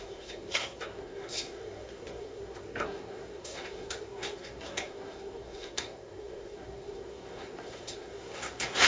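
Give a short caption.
Irregular metal clanks, knocks and scraping as a workpiece and vice on a workshop machine are handled and adjusted by hand, in clusters with pauses between. Under them runs a steady low hum.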